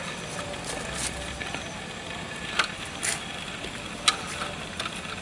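Aluminium soda can being worked by hand: a few sharp clicks and a short scrape between about two and a half and four and a half seconds in.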